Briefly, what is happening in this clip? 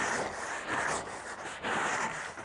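A long-handled broom sweeping debris off a corrugated iron roof.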